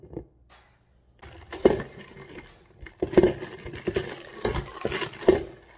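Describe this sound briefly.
A foam fountain-drink cup being spun and batted around by hand on a granite countertop.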